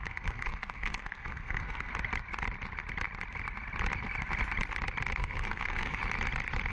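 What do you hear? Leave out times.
Radio-controlled car driving across snow: a steady high whine from its motor and drivetrain, over the noise of its tyres churning through the snow, with frequent small knocks as the chassis bounces over the ruts.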